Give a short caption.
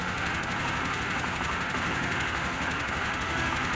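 Chinese stationary diesel engine running steadily with a knocking diesel beat, belt-driving a plunger sprayer pump.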